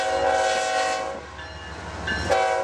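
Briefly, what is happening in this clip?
Diesel freight locomotives rumbling slowly through a grade crossing, the lead BNSF unit sounding its multi-chime air horn in a series of about six blasts, long ones and one short. The crossing signal's bell rings steadily underneath.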